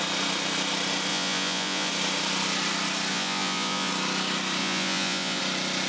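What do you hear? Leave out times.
Generac XG8000E portable generator's single-cylinder engine running steadily at constant speed, an even drone that does not change.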